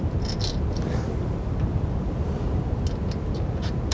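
Light metallic clicks of steel washers and a nut being fitted by hand onto a bolt at a wheelbarrow's axle bracket. There are a few in the first second and a quicker cluster near the end, over steady low background noise.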